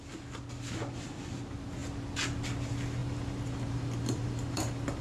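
A few light, scattered metallic clicks from the small parts of a Kodak Retina IIIS shutter's mechanism plate being handled with fingers and tweezers, the clearest about two and a half and five seconds in, over a low steady hum.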